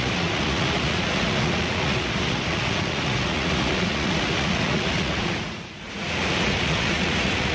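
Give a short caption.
Floodwater rushing through a narrow cave passage and falling in a cascade into a pool, a loud steady rush of water from a cave in flood.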